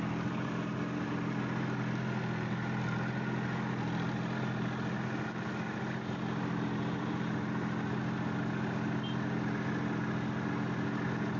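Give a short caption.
Sonalika DI-50 RX Supreme tractor's diesel engine running steadily as the tractor drives through deep paddy-field mud.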